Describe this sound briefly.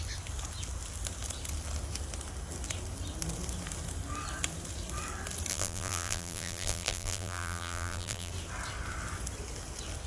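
Miso-marinated fish fillet grilling on a wire net over charcoal in a shichirin.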